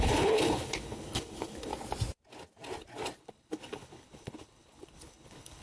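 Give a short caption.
Sewing machine basting a zipper seam in short, irregular spurts.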